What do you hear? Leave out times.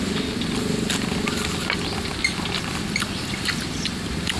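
Chewing and mouth sounds of someone eating grilled mackerel, with scattered sharp clicks and small taps of a metal spoon.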